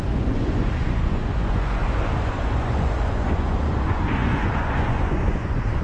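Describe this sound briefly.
Steady road noise of a car driving through city traffic: a low rumble of tyres and engine.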